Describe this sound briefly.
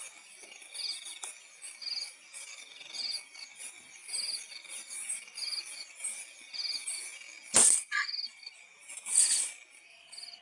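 Crickets and other night insects chirring steadily with regular pulsing chirps.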